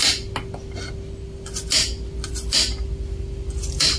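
Kitchen knife slicing peeled garlic cloves on a wooden cutting board: about four sharp knocks of the blade hitting the board, irregularly spaced.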